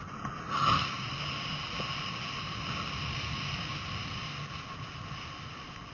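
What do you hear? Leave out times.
Wind rushing over the microphone and tyres rolling on asphalt as an engineless soapbox gravity racer coasts downhill.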